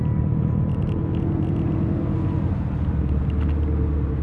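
Subaru WRX STIs' flat-four engines rumbling at low speed as the cars roll past. The low note gets fuller about three seconds in, as a red hatchback passes close.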